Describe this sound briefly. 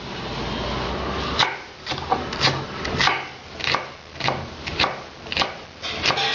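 Chef's knife slicing green capsicum on a wooden chopping board.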